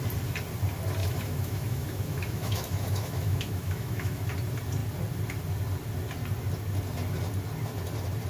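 Hot frying oil crackling in scattered small pops and ticks as the fried jackfruit-seed chops are held over the pan in a wire spider strainer, dripping oil back in. A steady low hum runs underneath.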